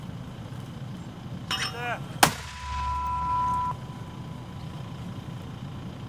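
A mortar tube fires once with a single sharp blast, just after a brief shout. A steady high tone rings for about a second after the blast.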